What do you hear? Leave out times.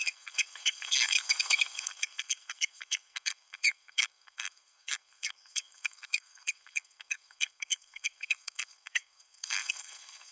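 Osprey calling: a few separate sharp, high calls.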